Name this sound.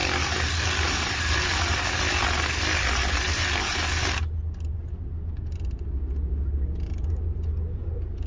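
ratchet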